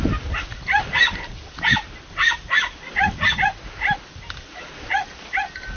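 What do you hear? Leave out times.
Podenco hunting hounds yelping, short high-pitched yelps repeated in quick runs, typical of hounds giving tongue while working a rabbit's scent in the reeds.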